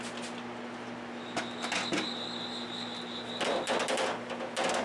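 Dry-erase marker writing on a whiteboard: a few short clusters of strokes, one scrape carrying a thin high squeak for about two seconds. A steady low hum runs underneath.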